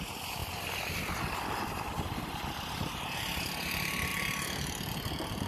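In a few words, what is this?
road traffic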